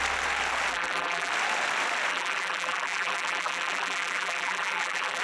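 Audience applauding steadily at the close of a live performance.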